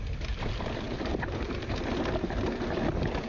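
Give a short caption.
Wind buffeting the action-camera microphone over a Pivot Switchblade full-suspension mountain bike descending a dirt trail at speed, its tyres rolling on dirt and its chain and frame rattling, with frequent short knocks over bumps.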